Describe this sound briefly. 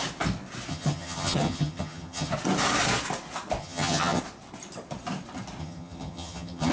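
Cardboard box scraping and rustling as a dog paws and digs inside it, in a series of irregular noisy bursts.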